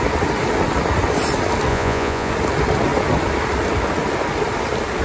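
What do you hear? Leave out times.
Steady rush of wind on the microphone mixed with the rumble of bicycle tyres rolling on asphalt, from an e-bike coasting fast downhill.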